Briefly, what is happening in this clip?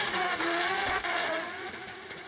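Turbocharged 2JZ straight-six of a Nissan Silvia S14 drift car held at high revs, its pitch rising and falling again and again as the throttle is worked, over the squeal and hiss of spinning rear tyres.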